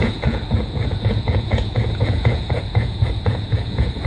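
Metal vape atomizer being screwed by hand onto a 510 threaded connector, with faint, irregular small clicks and scrapes of the threads and fittings.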